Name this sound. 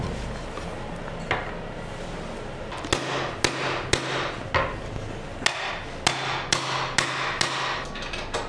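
hammer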